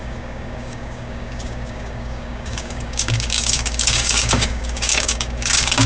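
Wrapper of a basketball trading-card pack being torn open and crinkled. A run of sharp crinkles starts about halfway through, over a low steady hum.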